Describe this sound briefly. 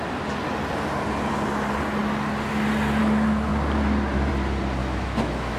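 Street traffic: cars running by.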